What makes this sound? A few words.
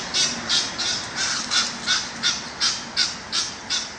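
goose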